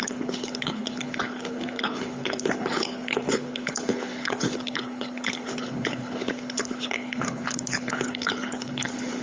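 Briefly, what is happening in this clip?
A person eating spaghetti: chewing, with many small sharp clicks as the fork twirls on the plate, over a steady low hum.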